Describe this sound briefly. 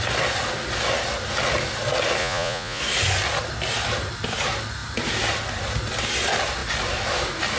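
Hands rubbing and tossing damp coarse semolina in a wooden bowl: a faint, irregular gritty rustle of grains against each other and the wood. The semolina is being mixed with sugar and sprinkled water, worked by hand rather than kneaded.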